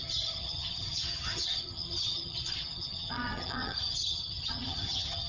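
Outdoor ambience: a steady high drone of insects with scattered bird chirps over a low rumble, and a short voice about three and a half seconds in.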